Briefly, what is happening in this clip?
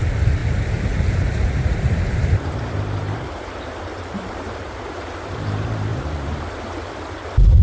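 Steady rushing hiss of a flowing creek.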